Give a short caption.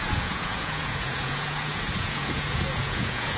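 Small sea waves breaking and washing up over the sand at the shoreline: a steady rushing wash, with a faint low hum that comes and goes.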